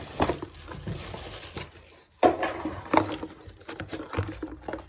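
Small cardboard box being handled on a wooden workbench: a scraping rustle for about two seconds, then a run of irregular light taps and knocks.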